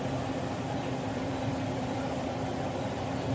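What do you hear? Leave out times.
Samsung inverter refrigerator compressor running with a steady hum and a faint hiss while refrigerant gas is being charged into the system.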